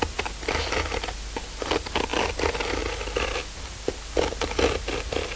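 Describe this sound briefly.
Fingernails slowly scratching the textured woven fabric of a hard Polaroid sunglasses case.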